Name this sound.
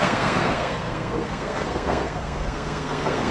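ocean waves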